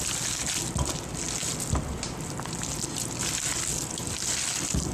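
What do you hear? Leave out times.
Hands squishing and mashing a wet raw meatloaf mix of ground beef, egg, chopped bacon, onion and red bell pepper in a bowl, with several dull thumps along the way.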